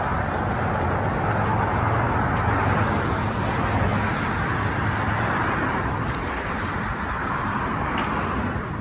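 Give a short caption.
Road traffic on a city avenue: cars driving past, a steady rush of tyres and engines.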